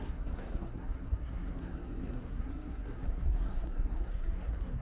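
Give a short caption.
City street ambience: a steady low traffic rumble with faint voices in the background.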